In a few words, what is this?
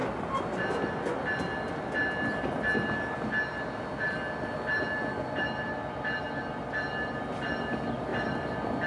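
diesel locomotive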